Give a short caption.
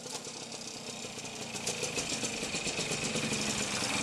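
BSA Bantam D7 Super's single-cylinder two-stroke engine as the motorcycle rides up and past.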